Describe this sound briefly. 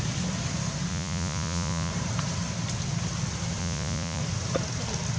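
Steady low rumbling background noise with a faint hiss and a few soft clicks.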